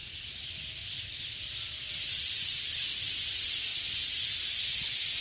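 Dense, steady din of a huge flock of red-billed starlings calling all at once at their roost, too thick to pick out single calls, growing slightly louder, with a low rumble underneath.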